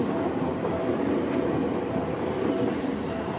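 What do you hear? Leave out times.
Seibu Ikebukuro Line commuter trains passing close over a level crossing: a steady, loud rumble of wheels on rail with clicking over the rail joints. Throughout.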